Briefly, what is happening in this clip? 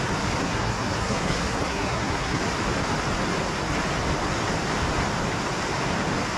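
Steady rush of flowing river water mixed with wind noise on the microphone.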